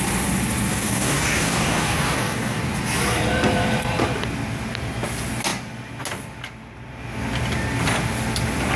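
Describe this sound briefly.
CNC machining center milling metal bar stock with an end mill: steady spindle and cutting noise with chips spraying against the guards.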